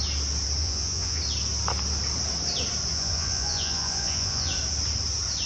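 Steady high-pitched insect drone, with a short falling chirp repeating about once a second.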